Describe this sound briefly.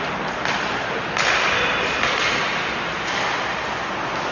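Ice hockey in play: a steady wash of arena noise with skates on the ice and several sharp clacks of sticks and puck.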